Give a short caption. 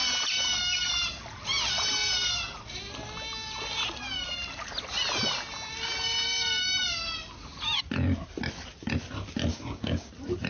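Otters calling in a string of high, wavering chirps and squeals.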